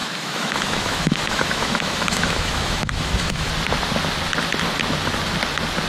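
Steady rain falling, with frequent sharp ticks of single raindrops striking the camera close to the microphone.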